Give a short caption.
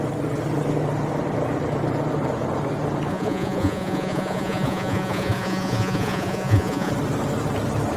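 Engines of a police motorcycle escort and a slow-moving hearse and cars passing close by, a steady engine hum, under a dense crackling noise from the roadside crowd.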